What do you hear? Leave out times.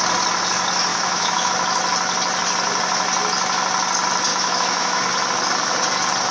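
Electrolux Turbo Economia 15 kg (LTD15) top-loading washing machine in its spin cycle: the basket spins at speed with a steady motor hum and whine.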